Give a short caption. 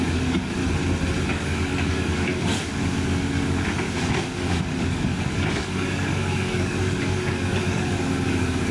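CAT 320D hydraulic excavator's six-cylinder C6.4 diesel engine running steadily under working load as the machine swings and digs, with scattered metallic clanks and knocks from the bucket and its load.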